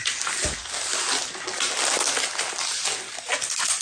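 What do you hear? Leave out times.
Plastic packaging crinkling as it is handled: the protective plastic film over a diamond painting canvas and a plastic-wrapped bundle of drill bags.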